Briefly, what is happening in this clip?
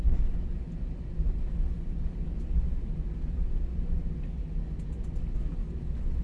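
Airbus A320 cabin noise while taxiing: the engines and the rolling of the airliner make a steady low rumble with a faint hum.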